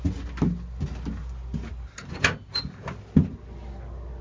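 Doors being opened and closed: a string of knocks and clunks from a wooden outer door and an inner door with a metal pull handle, the loudest clunk a little past three seconds in. A steady low rumble runs underneath.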